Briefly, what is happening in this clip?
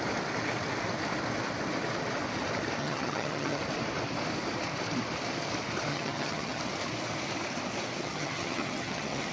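Mountain trout stream rushing over a small waterfall and rapids: a steady, dense water noise.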